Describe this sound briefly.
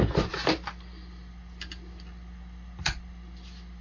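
Hand tools clinking and tapping against a Homelite XL-76 chainsaw during a teardown.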